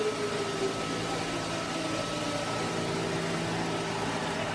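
Log rounding machine running as its rotating cutter head shapes a passing log and blows the chips out through its chute: a steady loud hiss with a held whine, one tone sliding slightly lower in the first second.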